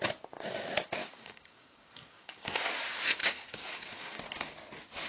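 A cardboard shipping box being opened by hand: packing tape and cardboard crackling and tearing, with clicks and scrapes. A longer, louder tearing stretch comes about two and a half seconds in.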